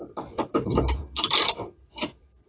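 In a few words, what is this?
ratchet wrench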